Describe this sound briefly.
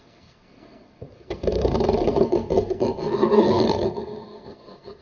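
Hand-forged swan neck gouge cutting a curled shaving from a wooden board.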